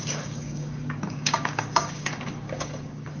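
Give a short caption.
A metal spoon scraping and clinking against a stainless steel bowl as a chocolate biscuit mixture is tipped out into a steel cake pan, in quick irregular clicks and scrapes, over a low steady hum.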